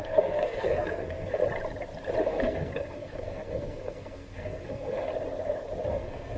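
Fishing boat at sea: a steady low rumble with water gurgling and splashing, cutting off suddenly near the end.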